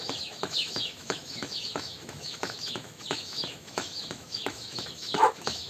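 Quick, even foot strikes of running shoes on a stone patio, about three a second, from a knee-drive running drill done on the spot. Birds chirp through it, and there is one brief louder sound about five seconds in.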